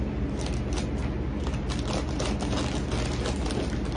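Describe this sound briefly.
Snack packaging being handled: irregular crinkling and light clicking throughout, over a low steady hum.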